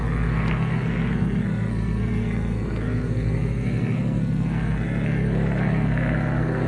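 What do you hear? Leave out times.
A steady low engine hum whose pitch shifts slowly up and down.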